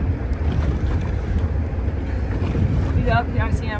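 Wind buffeting the microphone, a steady low rumble over the sound of the open water. Near the end comes a short, wavering, voice-like sound.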